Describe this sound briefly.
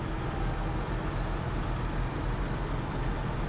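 Renault lorry's diesel engine running steadily as the truck creeps across a yard, heard from outside the cab as a constant low drone.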